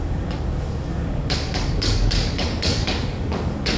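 Chalk tapping and scraping on a chalkboard in a quick run of short, sharp strokes as an equation and an arrow are written, starting about one and a half seconds in.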